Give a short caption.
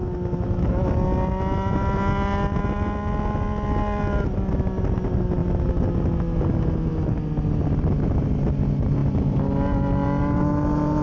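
2012 Triumph Street Triple's 675 cc inline-three engine at race pace, its revs climbing and dropping again and again with gear changes and braking into corners. Wind rushing over the microphone runs under it.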